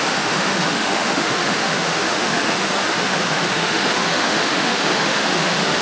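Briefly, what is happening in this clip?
Rocky mountain stream running over boulders in small cascades: a steady, even rush of water.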